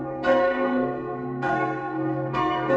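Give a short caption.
Church bells being swing-rung (à la volée).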